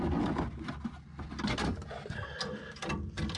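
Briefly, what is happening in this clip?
Plastic front wheel-well liner of a 2016 Nissan Frontier being handled and pushed back into place.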